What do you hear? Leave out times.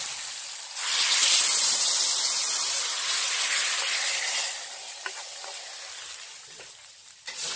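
Hot ghee tempering of mustard seeds, fenugreek, dried red chillies and curry leaves sizzling as it is poured into a yogurt curry.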